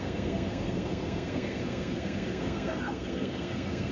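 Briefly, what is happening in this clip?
Steady machinery drone inside a tourist submarine's passenger cabin, with a few held hum tones over a constant rumble.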